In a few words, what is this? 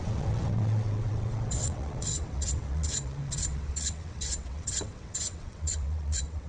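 ratchet wrench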